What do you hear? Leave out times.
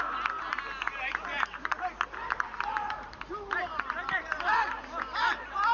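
Several men's voices shouting and cheering over one another at a goal being scored.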